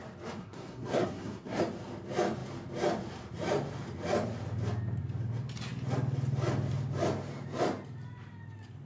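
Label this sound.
hand saw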